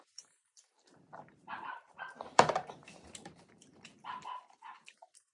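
Close-miked eating sounds: chewing and lip-smacking in short bursts, with fingers picking food off a plate and one sharp click about two seconds in.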